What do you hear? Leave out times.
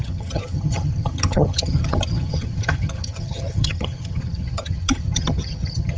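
Chopsticks, spoons and bowls clicking and clinking as people eat, scattered light taps through the whole stretch, over a low, uneven rumble.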